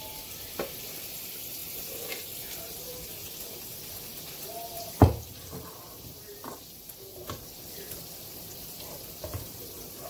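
Pancake batter frying in a pan: a steady sizzling hiss, with one sharp knock a little over halfway through and a few lighter clicks.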